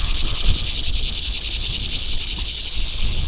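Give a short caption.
Insects chirping in a continuous chorus, a fast, even, high-pitched pulsing trill, over a low rumble.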